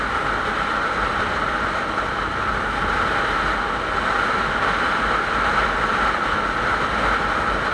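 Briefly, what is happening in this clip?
Motorcycle cruising at a steady highway speed: a constant engine drone under wind rushing past the camera microphone.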